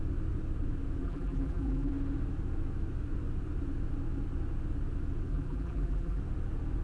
SBG, Puigneró, antigua fábrica - Sótano, depósitos
Ambiente en el sótano de la fábrica, en una zona ahora desocupada, donde aún se encuentran los depósitos de combustible y productos químicos utilizados por la antigua fábrica Puigneró.